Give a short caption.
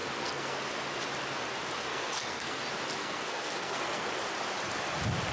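Steady hiss of creek water flowing over and below a concrete dam.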